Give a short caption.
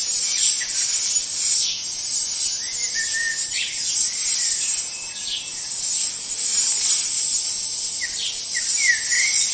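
A steady high-pitched insect chorus, crickets or similar.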